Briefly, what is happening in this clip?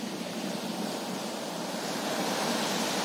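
Small surf breaking and washing up a sandy beach.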